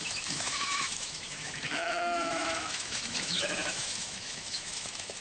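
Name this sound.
sheep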